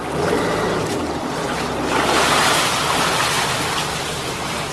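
Sea water splashing and churning around a fishing net full of small fish as it is hauled up alongside the boat, growing louder about one and a half seconds in.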